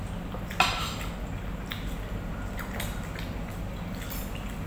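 Forks clinking and scraping against a plate and a glass bowl while eating, with one sharp clink about a second in and a few fainter ones after.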